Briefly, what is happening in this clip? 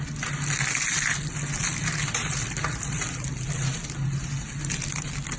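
Hands crushing a carved bar of dry soap into crumbs.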